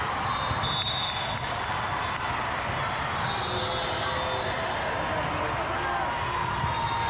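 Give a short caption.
Steady hubbub of many voices in a large sports hall, with volleyballs thudding against hands and floor from time to time and sneakers squeaking on the court.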